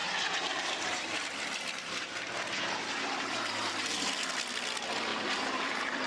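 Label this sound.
propeller aircraft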